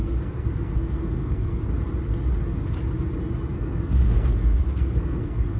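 Cabin noise of a Boeing 737-900 rolling on the runway after landing: a steady low rumble with a steady hum. The rumble gets louder for about half a second a little after three and a half seconds in, with a few faint knocks.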